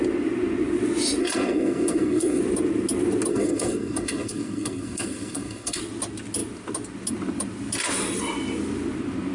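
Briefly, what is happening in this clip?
A car driving.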